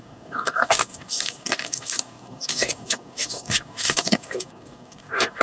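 Trading cards being handled in nitrile-gloved hands: irregular papery rustles and short scrapes as cards are slid and shuffled, with one sharp click near the end.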